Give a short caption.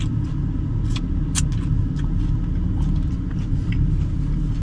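Steady low rumble of a pickup truck's engine idling, heard from inside the cab.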